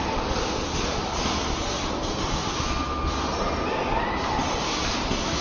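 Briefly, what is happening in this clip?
Steady machine noise from a Fanuc robotic body-welding cell running a dry cycle without parts: a dense hiss with faint rising and falling whines as the robot arms move.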